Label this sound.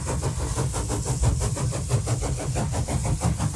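steam locomotive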